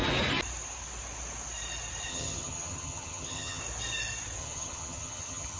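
A short loud rush of noise cuts off abruptly about half a second in. Then quiet outdoor ambience follows: a steady high-pitched insect drone with a few faint bird chirps.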